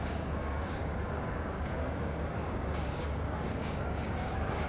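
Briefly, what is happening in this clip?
Busy restaurant dining-room ambience: a steady murmur of many diners' chatter over a low ventilation hum.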